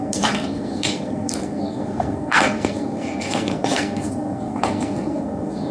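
Scattered light clicks and taps of small plastic spice-jar lids and shaker caps being opened and handled, the loudest about two and a half seconds in.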